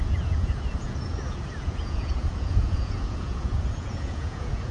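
Outdoor ambience: an uneven low rumble with a few faint, high bird chirps now and then.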